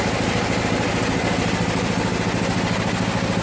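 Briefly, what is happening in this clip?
Motor-driven grain mill running steadily: a constant mechanical hum and drone that holds at the same level throughout.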